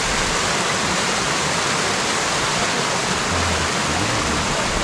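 Waterfall and mountain stream rushing steadily: an even, unbroken hiss of falling water.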